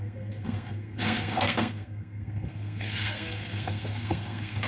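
Cherry tomatoes tipped from a plastic tray into a plastic bowl with a short rattle and rustle of plastic, then the kitchen tap turned on about three seconds in, water running steadily into the bowl over the tomatoes. A low steady hum lies underneath.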